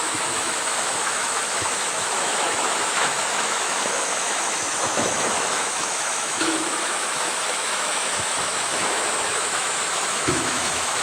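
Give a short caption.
Steady rush of pool water, with splashing and a few light knocks as a polar bear swims and pushes a floating blue plastic drum about.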